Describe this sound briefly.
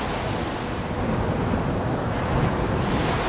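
Surf washing on a beach, with wind buffeting the microphone; the noise swells and eases slowly.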